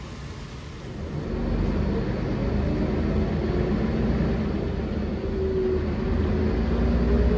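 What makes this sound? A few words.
bus engine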